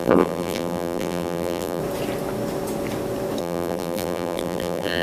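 A single sharp knock at the start, then a child quietly sipping and swallowing juice from a small glass jar, with faint small clicks over a steady low hum.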